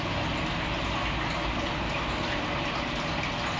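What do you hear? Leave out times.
Aquarium water trickling steadily, with faint drips and plinks scattered through.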